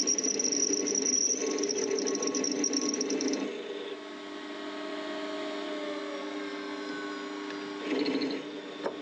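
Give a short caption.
Warco WM180 mini lathe running while a tool plunges a V-groove into a spinning metal pulley: a steady drive whine with a high-pitched cutting squeal on top.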